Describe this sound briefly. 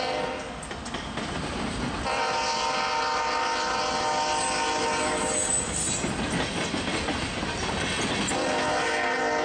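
Diesel locomotive air horn sounding the long-long-short-long grade-crossing signal.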